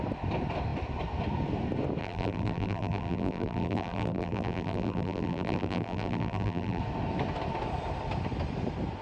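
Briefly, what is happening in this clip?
Sangi Railway electric train passing, its wheels clattering over the rail joints.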